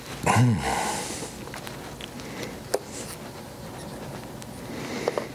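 A short grunt with a breathy exhale about half a second in, then a few light clicks and taps over a steady background hiss.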